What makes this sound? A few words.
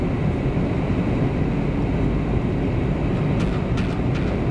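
airplane cabin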